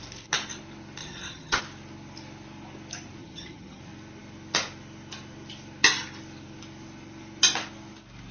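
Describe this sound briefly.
Metal spoons and forks clinking and scraping against ceramic plates as people eat, in scattered separate clicks.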